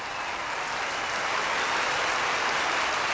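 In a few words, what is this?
crowd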